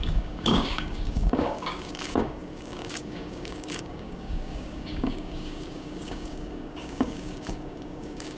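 Raw bacon strips being peeled apart and laid into a glass Pyrex loaf dish: soft wet peeling and squishing, with a few short sharp taps, the loudest about half a second in.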